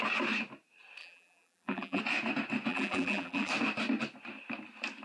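Knife blade scraping and jabbing through packing tape on a cardboard shipping box: rapid scratching strokes that stop for about a second, then resume and grow fainter near the end.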